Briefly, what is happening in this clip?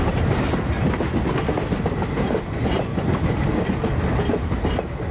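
Goods wagons and coaches of a steam-hauled mixed train rolling past close by, their wheels clattering steadily over the rail joints with a continuous run of knocks and rumble.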